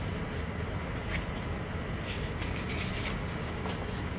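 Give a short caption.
A sheet of printer paper, taped over watercolour paper, is lifted and laid back down, rustling and crinkling in a few short bursts.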